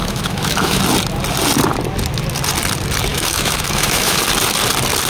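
Plastic packaging crinkling as bubble wrap and a clear plastic bag are handled and unwrapped, in irregular rustling bursts, loudest about four and a half seconds in.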